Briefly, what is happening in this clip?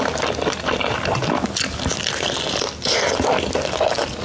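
Close-miked eating: repeated bites and chewing of food, heard as a steady stream of short clicks.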